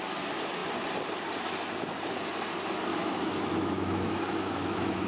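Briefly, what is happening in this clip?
Diesel engine of a Kubota crawler rice combine harvester running steadily as the machine travels across the field.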